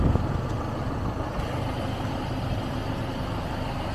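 Dieci telehandler's diesel engine running steadily, a low even rumble.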